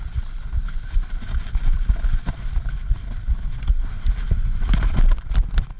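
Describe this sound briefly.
Wind buffeting a handlebar-mounted microphone over the rattle and jolting of a cyclocross bike ridden fast across rough, bumpy grass, a low rumble broken by many small knocks.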